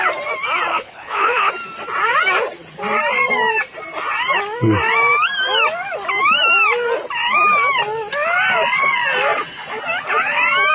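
Dog whining and whimpering in a run of high cries, each rising then falling in pitch, about two a second. There is a brief knock about four and a half seconds in.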